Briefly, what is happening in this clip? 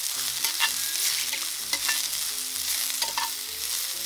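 Shimeji mushrooms, and later broccoli, sizzling in hot oil in a cast-iron skillet over a wood fire.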